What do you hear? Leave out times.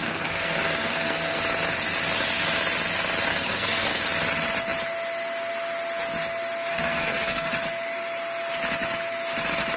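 Vacuum cleaner running with a steady whine and hiss, its suction driving a LEGO inline two-cylinder vacuum engine that is hand-cranked to start.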